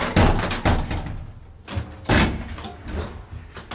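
Doors of a 1968 Asea-Graham elevator being shut: several heavy clunks and a slam, the loudest about half a second in and another just after two seconds.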